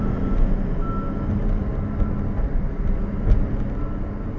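Rock truck's diesel engine and drivetrain rumbling as the truck pulls off, heard from inside the cab, with a faint reversing beeper coming and going. A single sharp knock about three and a half seconds in.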